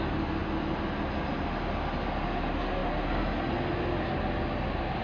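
Steady outdoor city background noise: a low, even rumble of traffic with a faint hum, no single event standing out.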